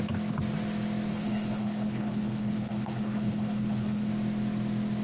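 Steady low electrical hum with hiss on the recording. Over it come a few soft computer keyboard and mouse clicks in the first second and a quick pair of clicks about three seconds in.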